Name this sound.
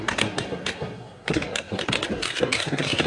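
bangs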